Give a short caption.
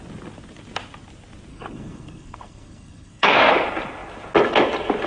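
Gunfire.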